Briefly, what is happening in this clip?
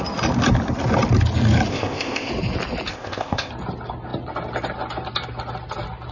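Irregular crunching and knocking of footsteps in packed snow on wooden steps, from a dog's paws and the walker's boots.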